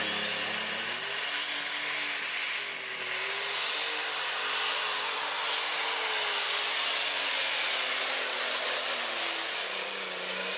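Open Super Stock pulling tractor's turbocharged engine revving up about a second in and running flat out as it drags the sled, with a high turbo whine that climbs and then holds. The sound drops off suddenly near the end.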